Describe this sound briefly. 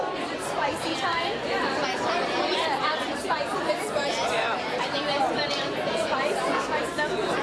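Crowd chatter: many people talking at once in a large room.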